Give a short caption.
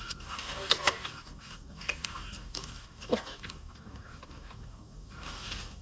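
Spinning rod and reel being worked while playing a hooked eel: scattered clicks and knocks from the reel and rod handling over a steady low rumble of wind and water.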